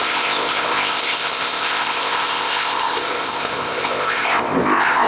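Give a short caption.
Homemade circular sawmill running with its blade cutting teak, a continuous loud rasping saw noise.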